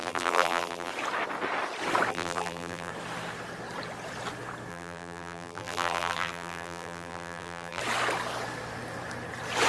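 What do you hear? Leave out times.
Pilot boat underway.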